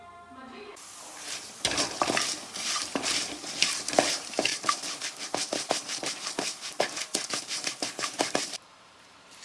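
A metal spatula stirs and scrapes dried red chillies, coriander seeds and garlic as they dry-roast in a metal kadai. It makes quick, irregular clinks and scrapes against the pan with the seeds rattling, and the noise stops abruptly near the end.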